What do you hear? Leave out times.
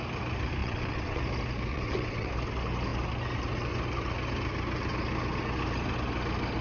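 Diesel tractor engine running loudly and steadily.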